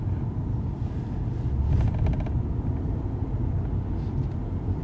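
Steady low road rumble of a car driving, heard from inside the cabin. About two seconds in it swells briefly, with a short run of rapid ticking.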